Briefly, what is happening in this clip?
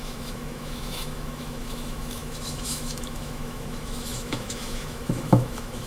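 Whittling knife paring small shavings from a basswood figure in several short, faint scraping cuts.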